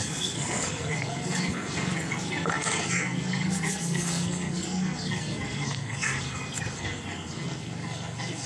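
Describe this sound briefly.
A cat eating wet cat food from a plate: many short chewing and smacking clicks, with birds calling in the background.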